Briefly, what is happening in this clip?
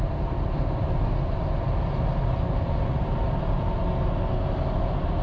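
Steady road noise inside a moving car's cabin: a low tyre and engine rumble with a faint steady hum.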